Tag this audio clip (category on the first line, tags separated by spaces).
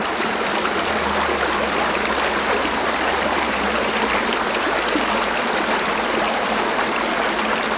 Sound effects > Natural elements and explosions
brook filed recording river stream water